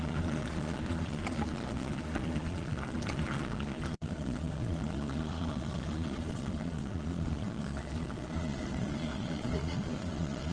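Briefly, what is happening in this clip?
A steady mechanical hum, like a motor running.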